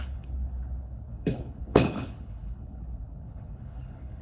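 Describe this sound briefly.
Metal tools clinking: a few light clicks.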